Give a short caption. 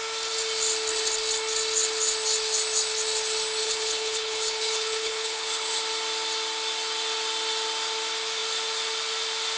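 Hanging flex-shaft rotary tool switched on, spinning up to a steady whine.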